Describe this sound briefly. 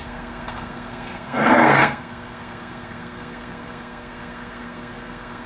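Steady electrical hum in a machine shop.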